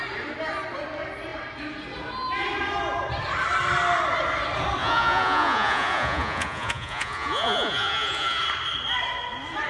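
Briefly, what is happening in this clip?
A basketball being dribbled on a hardwood gym floor during a game, its bounces mixed with spectators' voices shouting and cheering.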